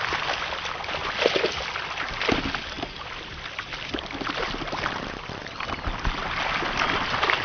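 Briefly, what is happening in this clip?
Water splashing and sloshing as people wade through a shallow pond drawing a seine net, swelling and easing unevenly with a few sharper splashes.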